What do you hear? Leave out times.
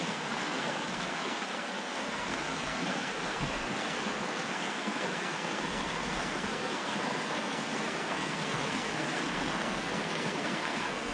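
Creek water rushing over a shallow riffle: a steady, even hiss of flowing water.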